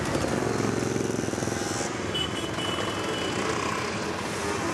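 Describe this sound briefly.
A steady procession of many motorcycles and scooters riding past, their mixed engines running together.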